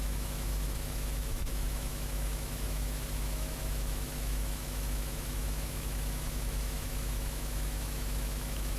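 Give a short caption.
Steady hiss with a low hum underneath and a faint high whine, unchanging throughout: the background noise of the recording.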